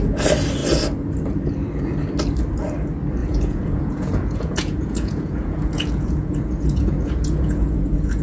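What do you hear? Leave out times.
A person eating up close.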